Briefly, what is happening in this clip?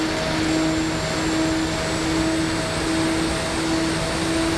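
Electric motor and propeller of an FPV model aircraft running at steady throttle.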